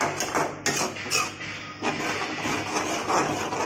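Metal spatula stirring a saucy corn curry in a metal kadhai, clinking and scraping against the pan. There are several sharp clinks in the first second and a half, then softer, steady scraping.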